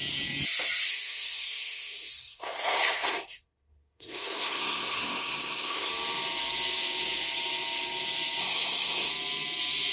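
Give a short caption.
Continuous scraping and rubbing of a hand or power tool working on the old ShKAS machine gun's parts during its restoration.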